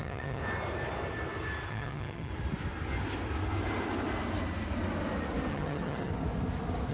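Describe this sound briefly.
Airbus A320-214's CFM56 turbofan engines on final approach.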